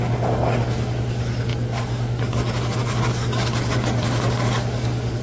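Graphite pencil scratching on paper in many quick, short shading strokes, thickest from about two to four and a half seconds in, over a steady low hum.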